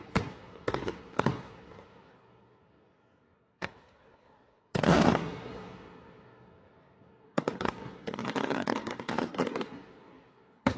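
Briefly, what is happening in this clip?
Daytime fireworks.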